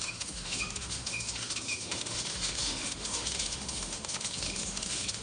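Industrial crushing machine grinding material: a dense run of crackling and cracking over a steady low machine drone, with short high squeaks recurring throughout.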